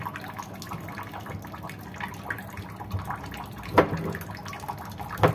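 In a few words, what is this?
knife chopping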